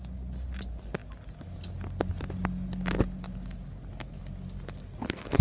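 Kittens scuffling and pawing at each other on a fabric blanket: scattered soft taps and rustles over a faint low hum, with a louder thump near the end.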